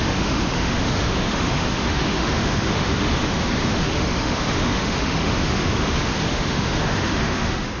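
Bridal Veil Falls crashing onto the boulders at its foot: a loud, steady rush of whitewater that dips briefly near the end.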